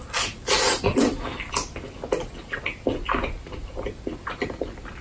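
Someone bites into a deep-fried pizza puff and then chews it with mouth sounds. A few louder bite sounds come in the first second or so, followed by faint, irregular chewing.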